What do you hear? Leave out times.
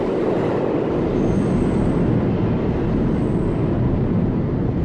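Kawasaki R62 subway train pulling out of an underground station and accelerating past.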